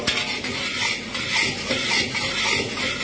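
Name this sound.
wok stir-frying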